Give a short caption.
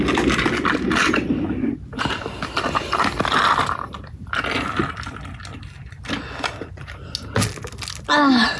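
Close-up chewing and crunching of a chocolate bar, with its wrapper crinkling, in a small room.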